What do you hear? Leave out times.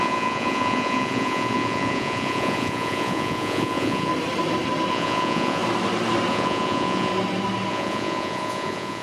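Electric suburban multiple-unit train running past close by, wheels on rail with a steady motor whine, which holds for most of the pass.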